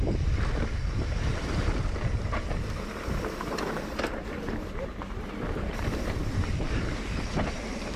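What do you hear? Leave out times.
Mountain bike riding a bike-park trail: wind buffeting the microphone over the rumble of the tyres and the rattle of the bike, with sharp knocks from bumps now and then.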